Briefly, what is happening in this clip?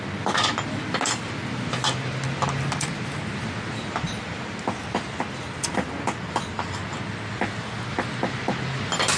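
Irregular sharp taps and clicks, often in quick clusters of two to four, over a faint steady background.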